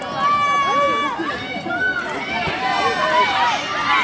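Trackside spectators cheering, with several overlapping high-pitched shouts and calls of encouragement.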